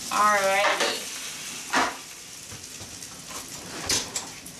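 Barbecue-sauced chicken legs sizzling on a hot metal sheet pan straight out of the broiler, a steady spitting hiss. A sharp clatter about two seconds in as the pan is set down, and a smaller knock about four seconds in.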